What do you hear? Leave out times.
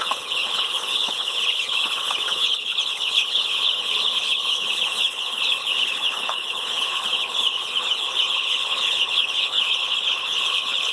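A crowded flock of young Cobb 500 broiler chicks peeping continuously: a dense, high-pitched chorus of many overlapping short peeps.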